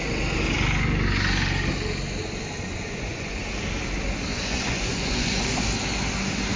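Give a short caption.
Loud, steady roar of floodwater rushing through the barrage gates, with a faint low hum underneath at times.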